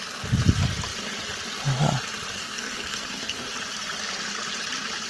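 Steady rush of river water flowing among rocks, with a low dull bump about half a second in and a short murmured voice sound about two seconds in.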